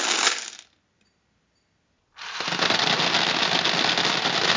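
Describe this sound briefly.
A rapid stream of 0.36 g airsoft BBs spraying out of a midcap magazine and clattering into a plastic box, as a dense crackle in two runs.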